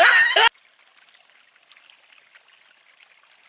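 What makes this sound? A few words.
laughter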